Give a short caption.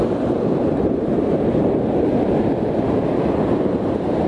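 Heavy ocean surf breaking and rushing up the beach, mixed with wind buffeting the microphone: a steady, dense roar with no let-up.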